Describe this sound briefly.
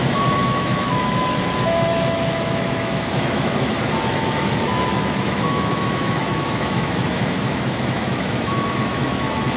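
KAI CC 206 diesel-electric locomotive (GE C20EMP) hauling a long-distance passenger train out of the station: steady engine and rail noise as it pulls past and away.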